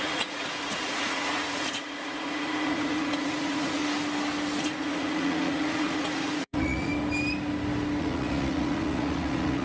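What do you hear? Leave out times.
Haas wafer baking line machinery running: a steady hum under a continuous clatter and rush of conveyors, drives and chains.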